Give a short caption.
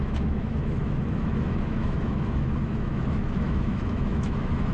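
MAN TGX truck's diesel engine and road noise heard from inside the cab while driving along at a steady speed: a steady low drone that does not change.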